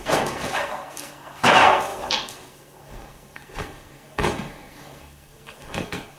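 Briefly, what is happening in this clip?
Aluminium stepladder being carried and set up out of sight, knocking and clattering.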